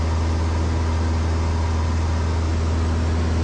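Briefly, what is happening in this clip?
Steady drone of a single-engine light aircraft's piston engine and propeller in cruise, heard inside the cabin. A strong low hum with a few steady higher tones sits over an even rushing noise.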